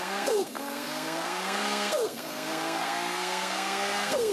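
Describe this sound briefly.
Nissan Skyline R34's built RB32/26 straight-six, turbocharged by a Garrett G42, idling steadily with a few sharp clicks.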